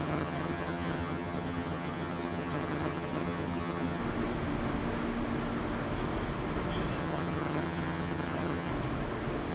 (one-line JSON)
{"title": "Frederiksplein 26, Amsterdam, The Netherlands", "date": "2010-07-20 13:18:00", "description": "world listening day, WLD, sorry this is late, tram, track repair, Weteringschans, Stadhouderskade, big hum", "latitude": "52.36", "longitude": "4.90", "altitude": "-1", "timezone": "Europe/Amsterdam"}